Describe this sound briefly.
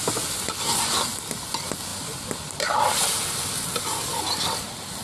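Chopped vegetables sizzling in a metal karahi over a wood fire as a metal spoon stirs them, with a steady hiss and many sharp clinks and scrapes of the spoon against the pan.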